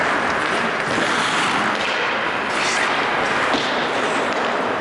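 Ice hockey arena ambience: skates scraping across the ice in an echoing rink, with a few sharp knocks of sticks and puck.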